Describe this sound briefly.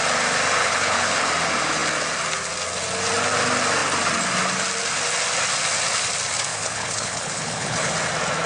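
Tractor-driven AHWI forestry mulcher running, its spinning toothed drum grinding brush and wood into chips, over the tractor's engine working under load. A wavering whine rides on the dense grinding noise, which dips briefly a few times.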